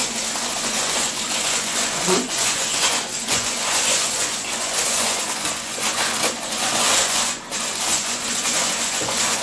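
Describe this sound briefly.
Aluminium foil crinkling without a break as it is wrapped and rolled tightly around a filled plastic bag.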